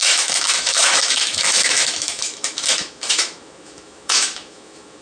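Trading cards being handled and flipped: a dense run of crisp snaps and rustles for about four seconds, then one sharp snap, then a few faint clicks.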